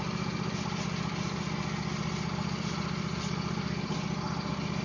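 John Deere LA120 lawn tractor engine idling steadily, an even rapid putter.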